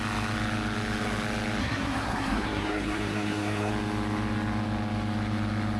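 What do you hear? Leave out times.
Petrol-engine inflator fan for a hot-air balloon running loudly and steadily at constant speed, with a fast, even low throb.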